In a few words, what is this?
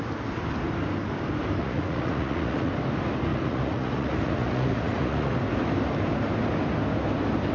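road traffic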